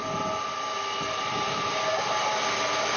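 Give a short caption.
Class 66 diesel-electric locomotive, its EMD two-stroke V12 engine running, approaching with a freight train of loaded ballast wagons. It grows steadily louder as it nears.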